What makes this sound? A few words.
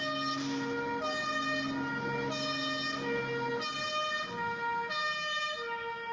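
siren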